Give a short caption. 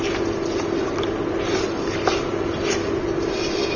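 Wooden spoon stirring pieces of duck through oil and spices in a stainless steel AMC pot.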